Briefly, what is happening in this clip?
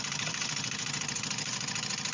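Small homemade alpha Stirling engine with glass-syringe pistons running steadily, its flywheel, crank and pistons giving a fast, even mechanical rattle.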